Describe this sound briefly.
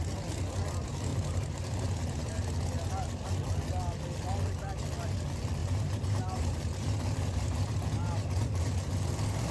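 Engines idling with a steady low hum under the chatter of many voices at a drag strip.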